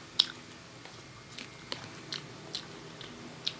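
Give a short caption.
Close-miked eating of noodles.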